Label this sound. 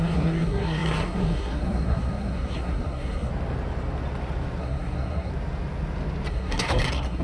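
boat engine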